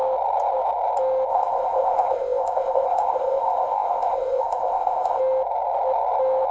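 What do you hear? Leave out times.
Morse code (CW) tone from a hand-keyed Super RockMite QRP transceiver, heard over steady receiver hiss.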